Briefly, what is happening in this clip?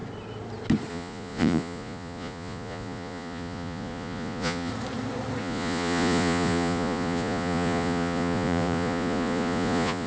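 Package of about 10,000 honeybees buzzing as they are shaken out of their cage into a hive box.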